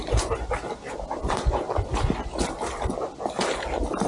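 Footsteps of a hiker on a mossy forest trail, irregular steps and knocks with one sharper knock about one and a half seconds in, over wind rumbling on an uncovered microphone.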